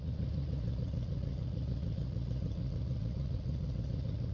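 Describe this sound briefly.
Factory Five Cobra replica's carbureted Ford V8 idling steadily.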